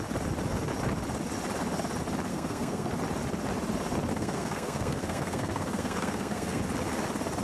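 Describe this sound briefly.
Navy MH-60 Seahawk helicopter hovering with a sling load beneath it: steady rotor and turbine noise.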